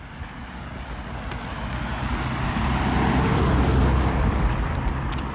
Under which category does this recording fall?
Soundscapes > Urban